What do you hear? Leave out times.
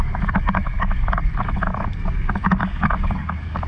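Side-by-side UTV running along a rough gravel trail.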